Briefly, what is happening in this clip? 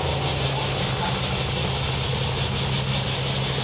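Steady railway-station ambience: a low hum under an even hiss, as an electric commuter train approaches in the distance.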